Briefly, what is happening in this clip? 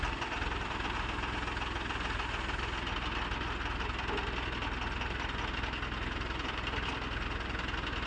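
Mobile cranes' diesel engines running steadily as they hoist a heavy steel tower upright.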